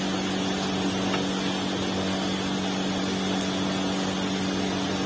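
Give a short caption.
Steady drone of foundry furnace machinery running: a low hum with an even hiss over it, unbroken, while molten iron is tapped from the tilting furnace into a ladle.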